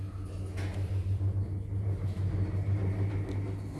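Passenger lift car travelling between floors: a steady low hum from the drive, with a faint high whine coming in about a second in.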